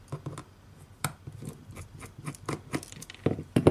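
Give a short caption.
Small metal tools clicking and scraping against the plastic midframe of a BQ Aquaris E6 smartphone as it is unscrewed and pried apart. Irregular sharp clicks and snaps.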